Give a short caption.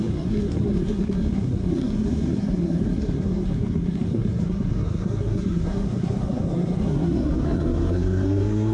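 Vespa PX 150's two-stroke single-cylinder engine running through a DRC Victory racing exhaust, its note rising and falling.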